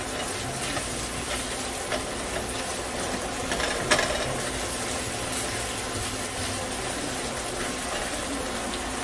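Ground beef mince sizzling steadily in a nonstick frying pan as the water it released cooks off. A silicone spatula stirring it scrapes the pan a few times, loudest about four seconds in.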